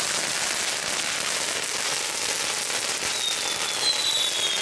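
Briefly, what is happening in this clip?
Hand-held Knetter King crackling fountain stick burning, a continuous dense crackle as it sprays sparks.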